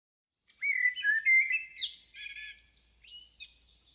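Birdsong: a bird singing a quick run of short whistled notes and glides, starting just under a second in and growing fainter after the first couple of seconds.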